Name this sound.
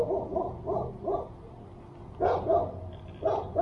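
dog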